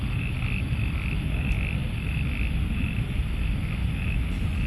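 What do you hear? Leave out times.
Frogs calling after rain.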